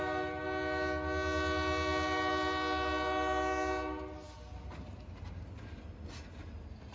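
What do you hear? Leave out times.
Diesel locomotive horn sounding for a grade crossing, several notes at once.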